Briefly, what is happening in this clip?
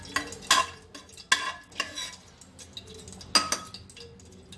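A steel spoon stirring whole spices (bay leaf, cardamom, cloves) in hot ghee and oil in an aluminium pressure cooker, with several sharp scrapes and clinks against the pot's bottom and the spices sizzling in the oil.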